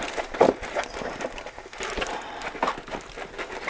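Rolled diamond painting canvas being rolled back and forth under the hands on a table to relax its curl: a faint rustle with scattered light taps.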